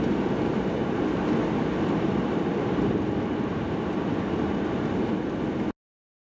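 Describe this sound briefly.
Steady engine and tyre noise of a car driving on a snow-covered road, heard from inside the car.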